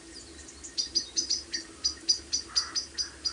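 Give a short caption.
Small birds chirping: many short, high chirps in quick runs.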